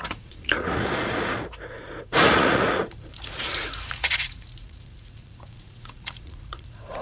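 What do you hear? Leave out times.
Close-miked slurping and chewing of instant ramen noodles eaten with chopsticks. The first stretch is quieter, with small clicks and two short slurps.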